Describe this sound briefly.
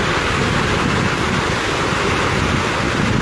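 Fast-flowing river water rushing steadily, with no clear single event standing out.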